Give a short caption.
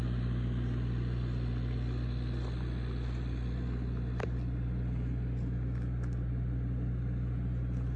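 Blue Bird TC2000 bus engine idling steadily.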